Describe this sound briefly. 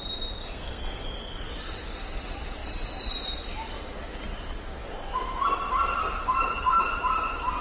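Forest ambience: birds calling with short whistled notes over a steady hiss.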